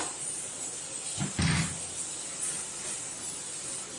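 A steel spoon stirring thick potato masala in a steel kadai: a light click near the start and one heavier knock against the pan about one and a half seconds in.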